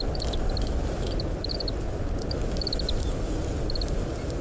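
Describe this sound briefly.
Oriental greenfinch giving soft, short chirping ground calls in quick irregular runs over a steady low rumble of wind on the parabolic microphone.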